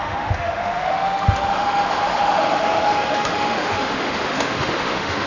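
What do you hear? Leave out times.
Badminton rally in an arena.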